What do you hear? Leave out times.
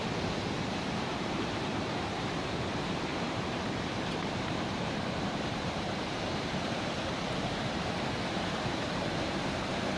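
Creek in high flow pouring over a low dam wall.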